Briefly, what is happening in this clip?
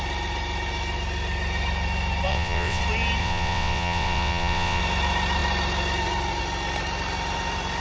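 A vehicle engine idling steadily, with a constant low hum and a faint steady whine above it.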